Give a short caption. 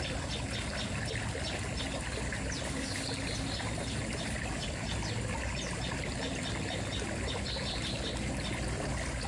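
Light rain falling on a pond and the leaves around it, a steady patter of many small drops.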